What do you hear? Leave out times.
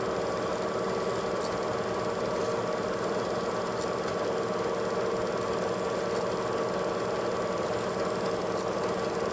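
Old Super 8 film camera running: a loud, steady mechanical rattle with faint ticks now and then.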